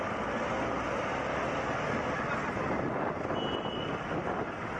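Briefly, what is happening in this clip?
Steady, loud rushing noise of road traffic.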